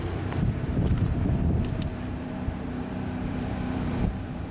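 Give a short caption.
An engine running steadily, with a droning hum.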